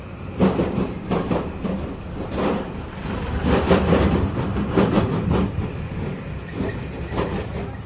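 Road traffic noise: a steady low engine rumble with irregular clattering knocks, loudest about three and a half seconds in.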